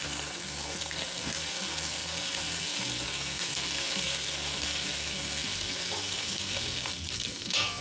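Ghee sizzling steadily as it melts in a hot cast iron wok. Near the end a metal spatula scrapes and clicks against the pan as it is stirred.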